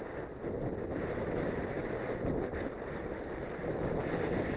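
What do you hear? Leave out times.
Wind rushing over the microphone of a camera mounted on a Giant Glory downhill mountain bike descending a dirt trail at speed, mixed with tyres rolling over gravel.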